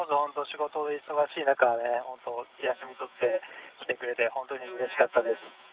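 Speech in Japanese, heard thin and narrow over a radio-like audio link.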